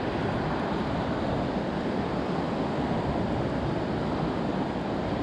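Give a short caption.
Steady, even wash of shallow ocean surf.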